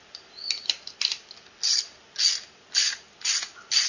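Ratchet-like rasping strokes, about two a second, as the nut is tightened onto the bolt of a 3D-printer belt roller. The strokes are preceded by a few scattered clicks of the parts being handled.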